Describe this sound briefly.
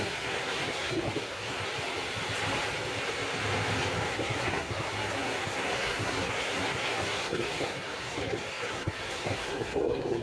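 Mobile scrap-tyre shredder and wheeled excavator working together: a steady, loud din of diesel engines and the shredder's drive, with rumbling and irregular clanking as tyres are fed in and torn apart.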